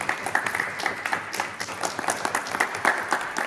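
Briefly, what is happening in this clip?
Audience applauding.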